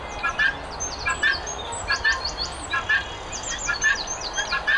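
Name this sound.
guineafowl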